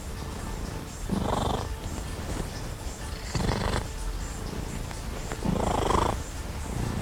Sound effects > Animals
Cat Purring
Cat's purring Recorded with a phone.